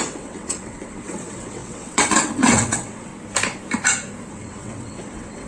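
Metal clanks and clinks from a pressure cooker as a ladle knocks against the pot, the lid is closed and the whistle weight is set on its vent. There are a few sharp knocks right at the start, a cluster about two to three seconds in, and two more near four seconds.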